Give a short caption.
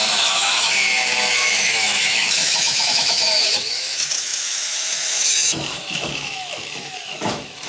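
Angle grinder with a cut-off wheel cutting through rusted sheet steel of a car's shock tower, a steady high-pitched grinding hiss.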